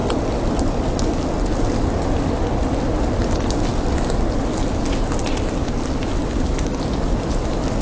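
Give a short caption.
Steady snowstorm ambience: an even, low rumble with scattered faint ticks of snow landing.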